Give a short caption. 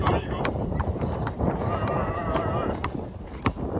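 A basketball dribbled hard on brick paving: a quick, uneven run of bounces. Faint voices sound under the bounces.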